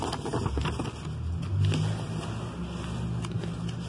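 Glossy paper catalogue being handled and its pages turned: faint paper rustling with scattered light ticks.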